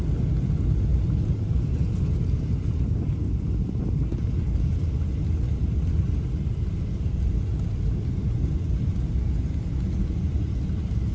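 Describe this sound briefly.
Airliner cabin noise as the plane rolls along the ground.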